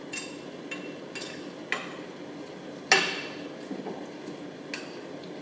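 A spoon stirring food in a heavy enamelled Dutch oven, clinking and knocking against the pot about seven times, the loudest knock about three seconds in, over a low steady hum.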